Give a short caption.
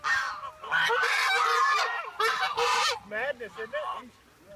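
A flock of domestic geese honking loudly, many calls overlapping in a continuous chorus.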